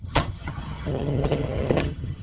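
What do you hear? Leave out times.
Skateboard rolling on a mini ramp, its wheels rumbling, with three sharp clacks of the board against the ramp.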